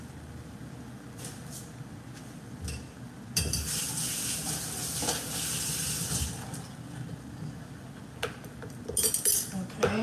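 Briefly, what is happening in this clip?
Kitchen handling noises.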